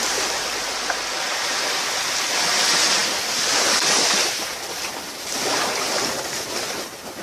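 Small waves lapping and washing onto the shore, swelling and ebbing a few times, loudest about three and a half seconds in.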